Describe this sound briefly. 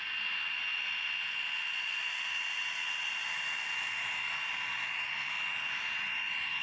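HO-scale Atlas GP40 model diesel locomotive's DCC sound decoder playing its diesel prime mover through the model's small onboard speaker as it runs, with a steady high whine over the engine sound.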